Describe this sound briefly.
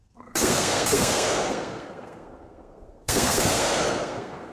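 Three loud rifle shots.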